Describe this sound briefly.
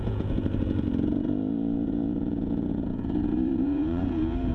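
KTM EXC 300 two-stroke single-cylinder dirt bike engine under load while ridden, its pitch rising and falling over and over as the throttle is opened and closed.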